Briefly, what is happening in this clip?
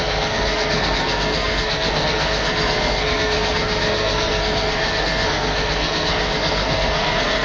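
Biomass gasifier charcoal machine running steadily, its motors and conveyor giving a constant hum with two steady tones over an even hiss as charcoal discharges.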